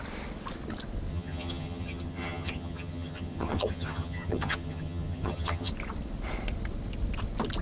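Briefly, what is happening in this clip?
Steady low rumble on a small wooden outrigger fishing boat at sea, with scattered light clicks and knocks.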